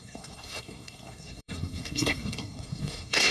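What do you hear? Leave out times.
Lakeside night ambience: water trickling and lapping.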